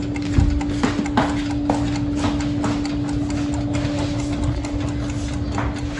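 Tomato-shaped mechanical kitchen timer, just wound to 40 minutes, set down on the counter with a knock and then ticking faintly as it counts down, over a steady low hum.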